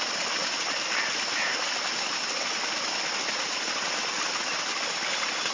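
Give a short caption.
Steady rushing of running water, like a stream.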